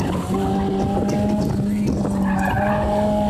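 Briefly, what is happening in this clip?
Car engine revving hard at high rpm, pitch rising as it accelerates and dropping when the throttle eases, with tires squealing as the car is pushed through the corners.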